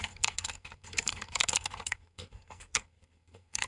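Typing on a computer keyboard: quick runs of keystrokes, with a short pause a little before the end.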